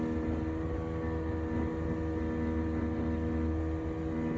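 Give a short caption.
Yamaha 70 hp two-stroke outboard motor running steadily at cruising speed under load, towing a banana boat, with the rush of the wake underneath.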